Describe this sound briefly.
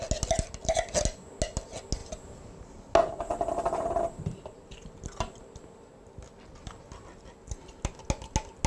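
A spoon scraping thick pumpkin puree out of a tin can into a mixing bowl.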